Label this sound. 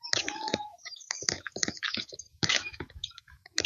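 footsteps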